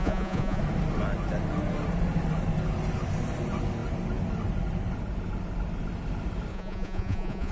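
Truck engine running, heard from inside the cab while the truck crawls through traffic; the steady low engine noise eases slightly toward the end.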